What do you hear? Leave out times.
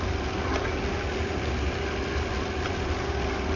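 Robot vacuum running: a steady motor hum with a constant tone, and a few light clicks.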